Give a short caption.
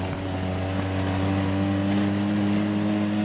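Dune buggy engine running steadily at speed, heard from inside the cockpit.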